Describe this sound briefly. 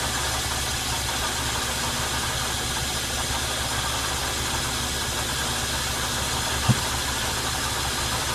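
Metal lathe running steadily while taking cuts, its motor and gearing giving an even hum.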